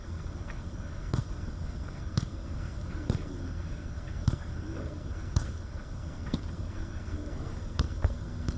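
Volleyball being struck back and forth by hand and forearm in a passing drill: sharp slaps about one a second, with a few quicker light hits near the end.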